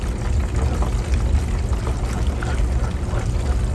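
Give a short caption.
Buffalo sauce of melted butter and hot sauce bubbling in a pot on the stove, a steady sizzling simmer with an occasional light click from the spoon as it is stirred.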